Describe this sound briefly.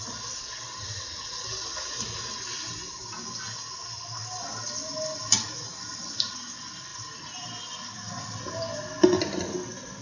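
Batter-coated tapioca strips deep-frying in hot oil in a kadai: a steady sizzle, with a wire spider strainer clinking sharply against the pan several times as the pieces are moved.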